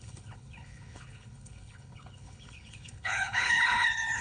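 Backyard chickens clucking quietly, then about three seconds in a rooster crows: one loud, long, held note that rises slightly at the start.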